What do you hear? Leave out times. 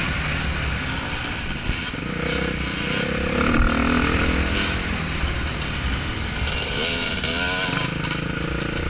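Off-road dirt bike engine being ridden hard, revving up and down through throttle changes.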